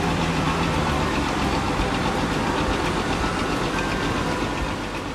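Jet engines of a Boeing 737 airliner running loud and steady as it rolls along the runway, fading a little near the end.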